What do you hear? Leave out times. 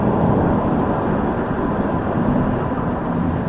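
2010 Ford Taurus Limited's 3.5-litre DOHC V6 accelerating, picked up by a microphone on the hood.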